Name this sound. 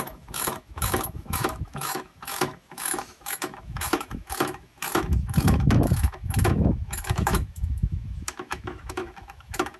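ratchet spanner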